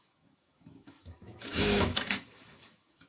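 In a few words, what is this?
sewing machine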